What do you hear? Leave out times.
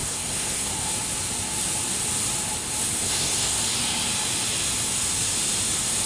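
Iwata airbrush spraying paint.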